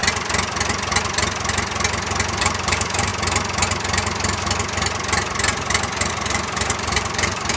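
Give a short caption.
David Brown 990 tractor's four-cylinder diesel engine running steadily after a cylinder head and valve seat rebuild, with its rocker cover off and the valve gear exposed.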